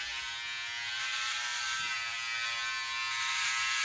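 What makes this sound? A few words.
hair clippers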